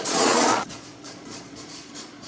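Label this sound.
pen writing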